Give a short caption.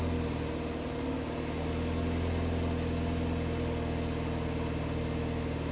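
BMW 430i's 2.0-litre turbocharged four-cylinder engine and exhaust starting up and settling into a steady idle.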